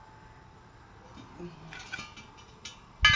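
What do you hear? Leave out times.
Hollow steel catalytic converter shell clinking and ringing as it is knocked and shaken to empty out its gutted insides.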